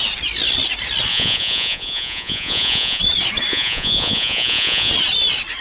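A flock of seabirds calling overhead: many short, high, arching calls, overlapping and repeated, with the loudest about four seconds in.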